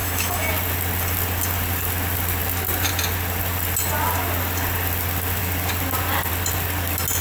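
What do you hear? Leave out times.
Beef satay skewers sizzling over a charcoal grill, with scattered small crackles and pops throughout over a steady low hum.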